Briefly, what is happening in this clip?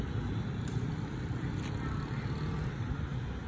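Steady low rumbling background noise, with a few faint light clicks.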